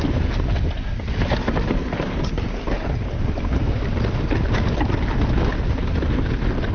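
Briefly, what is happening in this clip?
Wind buffeting the microphone of a mountain bike ridden fast down a dry dirt trail, with the tyres rushing over the dirt and the bike knocking and rattling over bumps.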